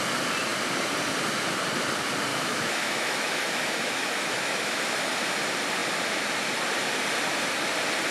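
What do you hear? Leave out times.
Steady, loud rush of falling water from a large waterfall pouring in a broad curtain.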